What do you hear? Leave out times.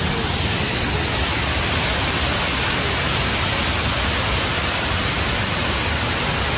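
Waterfall and river rushing: a steady, even noise that does not break.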